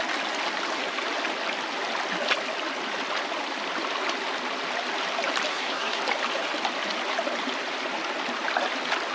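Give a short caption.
Shallow, rocky river running steadily, a continuous rush of water over stones, with small clicks and splashes now and then from a gold pan being swirled in the current.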